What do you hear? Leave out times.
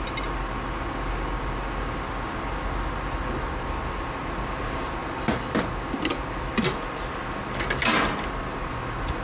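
Light clicks and clinks of a spoon and containers as dye is stirred and mixed in a plastic measuring cup and glass jar.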